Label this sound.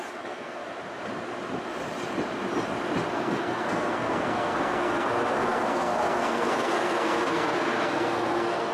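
commuter train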